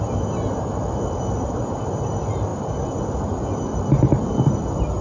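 Steady high-pitched insect drone over a low background noise, with a quick cluster of knocks about three and a half seconds in.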